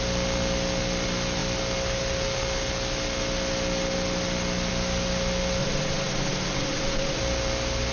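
Steady hiss with a low hum and a few thin steady tones, the noise of a blank stretch of old videotape once the recorded sound has stopped.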